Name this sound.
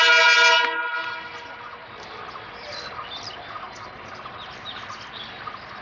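train horn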